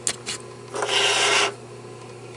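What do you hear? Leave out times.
Steady hum of a running aquarium filter.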